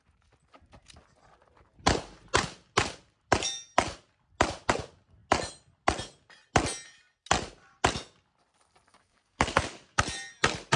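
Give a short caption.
Walther PDP SF 9mm pistol fired in fast strings of shots, about thirty in all.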